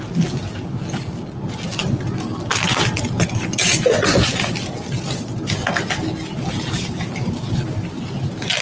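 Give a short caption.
Bubble wrap and plastic wrapping crackling and rustling in irregular bursts as a teacup is unwrapped by hand.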